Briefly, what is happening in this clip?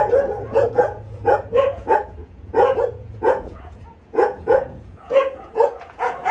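Dogs barking repeatedly in quick runs of short, sharp barks.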